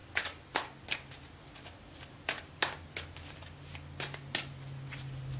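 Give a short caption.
A tarot deck being shuffled by hand: sharp card snaps, mostly in groups of two or three, about fifteen in all.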